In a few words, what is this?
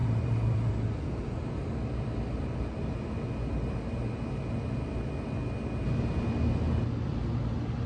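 air conditioner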